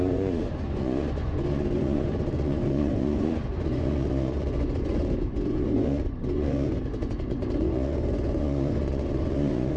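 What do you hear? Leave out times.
Honda CR500's 491 cc single-cylinder two-stroke engine running under load on a trail ride. Its pitch rises and falls continually as the throttle is opened and closed.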